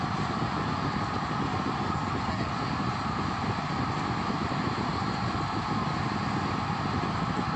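Stadium crowd cheering for a go-ahead late touchdown: a loud, steady, unbroken wall of noise.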